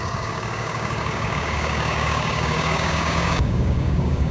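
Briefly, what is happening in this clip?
Diesel engine of a Freightliner M2 SportChassis truck running as it pulls away towing a fifth-wheel camper, growing louder as it comes past.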